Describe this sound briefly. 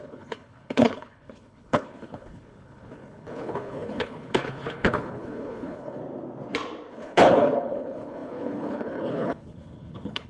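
Skateboard rolling on concrete, with repeated sharp pops and board slaps as tricks are popped and landed.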